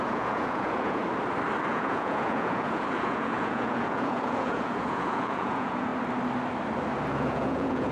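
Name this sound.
traffic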